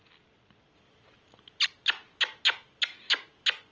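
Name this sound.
whistling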